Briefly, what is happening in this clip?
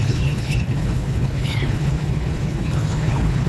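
Puppy giving a few short, high-pitched whimpers over a steady low background hum.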